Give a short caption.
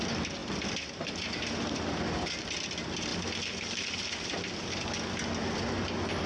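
Diesel engines of demolition excavators running steadily, including a Liebherr 954 long-front high-reach machine, under continuous crunching and crackling of concrete and masonry being broken and dropping as rubble.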